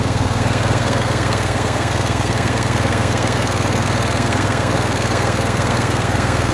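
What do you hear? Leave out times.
Snapper 1438 LE lawn tractor engine running steadily, with a constant low hum.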